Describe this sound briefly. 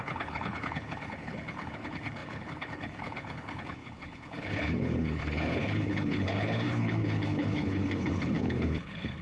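Parsun 40 hp two-stroke outboard running with its leg in a barrel of water, a steady rapid engine beat.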